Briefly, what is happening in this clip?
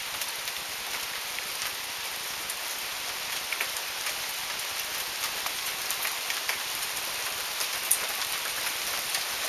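Hail falling hard: hailstones pelting the lawn and the deck make a dense, steady hiss full of sharp ticks, with a few louder clicks now and then.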